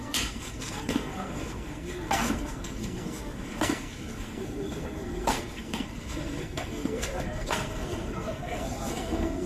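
Badminton rally: rackets strike the shuttlecock with sharp cracks roughly every second and a half, five clear hits with the loudest about halfway through, over murmured background chatter.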